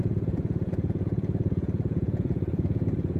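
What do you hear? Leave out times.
Motorcycle riding at a steady speed: the engine running under a steady rumble of wind on the microphone.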